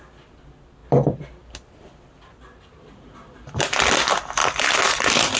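A ceramic mug set down on a desk with one knock, then the plastic wrapper of a Melona ice-cream bar crinkling loudly in a burst of crackles as it is handled, running for about two seconds near the end.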